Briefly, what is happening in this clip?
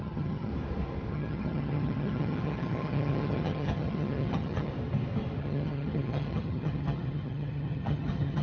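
Taiwan Railway E1000 push-pull Tze-Chiang express train passing: a steady rumble of the running train.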